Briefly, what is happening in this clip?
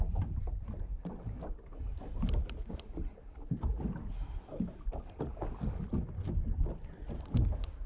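Wind gusting on the microphone and sea water slapping against a small boat's hull, with scattered knocks and clicks throughout.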